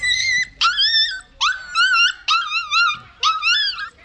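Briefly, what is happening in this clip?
Young puppies whining.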